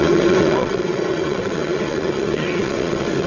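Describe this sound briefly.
Home-built tube burner running, a steady roar of forced air and flame through the stainless combustion tube, its fuel fed in at a tangent.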